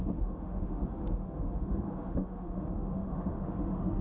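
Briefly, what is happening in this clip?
Wind buffeting an action camera's microphone over the rolling noise of a fixed-gear bicycle racing at about 26 mph: a loud, steady low rumble with a constant hum and a few faint ticks.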